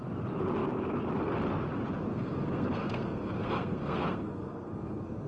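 A motor vehicle's engine running steadily under a rushing noise, growing louder about half a second in and easing off near the end.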